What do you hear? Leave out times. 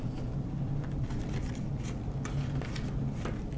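Pages of a paperback booklet being flipped through by hand: a quick, irregular run of paper flicks and rustles over a steady low background hum.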